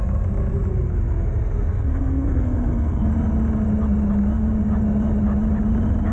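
Traxxas X-Maxx electric RC monster truck driving fast over grass, heard from a camera mounted on the truck: a steady motor and drivetrain whine over a heavy rumble. The whine steps up in pitch about two seconds in and then holds steady.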